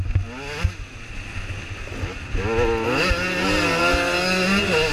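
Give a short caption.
KTM EXC 125 two-stroke enduro motorcycle engine running under riding, its pitch rising and falling with the throttle.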